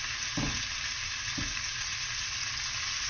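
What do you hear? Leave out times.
Boneless chicken thighs sizzling in hot oil in a stainless steel frying pan.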